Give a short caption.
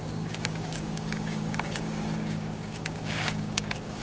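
Scattered light clicks and ticks at irregular intervals over a low steady hum.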